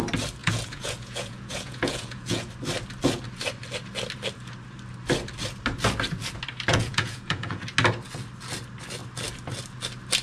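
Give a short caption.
Kitchen knife scraping the scales off a Korean rockfish.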